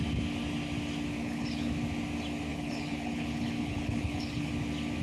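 Outdoor background of a steady low hum over a rumbling haze, with a few faint high chirps now and then.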